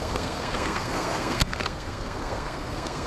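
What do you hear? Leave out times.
Small waves washing against the rocks of a jetty, with wind on the microphone.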